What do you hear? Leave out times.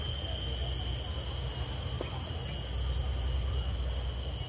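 Steady, unbroken high-pitched insect chorus from the wetland vegetation, over a low rumble.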